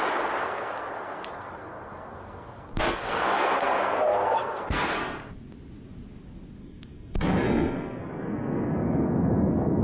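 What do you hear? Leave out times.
Zena Match Cracker friction-head firecrackers (1.2 g, F2 class) going off.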